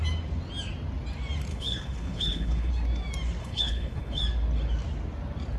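Small birds chirping: short high chirps repeated roughly every half second, over a steady low background rumble.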